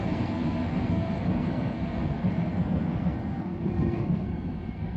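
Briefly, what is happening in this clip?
Trenitalia double-deck commuter train pulling out of an underground station: wheels rumbling over the rails and the motors whining with a rising pitch as it picks up speed.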